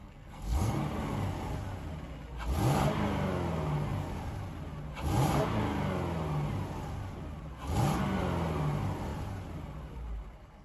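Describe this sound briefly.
LS V8 engine swapped into a Cadillac CTS, heard at the tailpipes, idling steadily.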